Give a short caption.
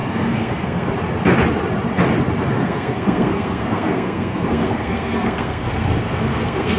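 Inside an 81-722.1 metro car running at speed between stations: a steady rumble from the wheels and running gear.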